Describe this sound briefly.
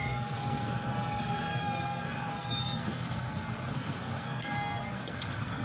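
Tractor engine running steadily as it tows a loaded, tracked forestry log trailer.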